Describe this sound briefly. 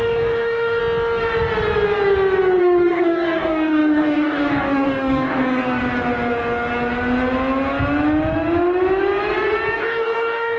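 Fire station alarm siren sounding a slow wail.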